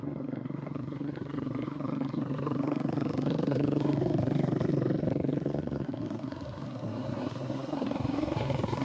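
Motorcycle engines running at low, steady speed as the bikes ride past. The sound grows to its loudest about halfway through and fades, then builds again near the end as more motorcycles approach.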